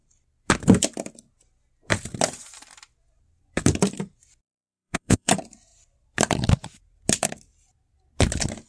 Thumps and bumps of plastic
dropped a plastic bottle over some plastic sandals, recorded this with a phone and WO mic to record directly to my computer inside audacity and edited noise out